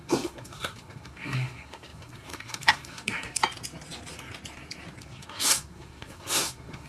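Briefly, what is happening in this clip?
Someone eating: chewing, with irregular clicks and knocks of utensils against bowls and dishes.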